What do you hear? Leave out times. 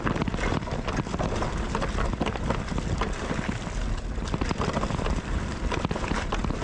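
Mountain bike riding over a rough dirt trail: a steady rumble of tyres on the ground and close-packed rattling clicks from the bike, with wind buffeting the microphone.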